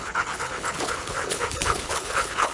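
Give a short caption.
Dogs panting quickly and steadily close by, with scattered sharp crackles.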